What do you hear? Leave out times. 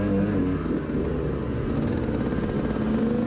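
Two-stroke moped engine under way, its note climbing in pitch and dropping back again and again as it accelerates, with wind rushing over the microphone.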